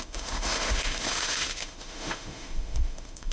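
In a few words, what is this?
foil wrapper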